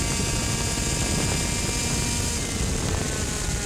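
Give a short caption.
Two-stroke racing kart engine running at high revs, heard close up from on board over steady wind noise.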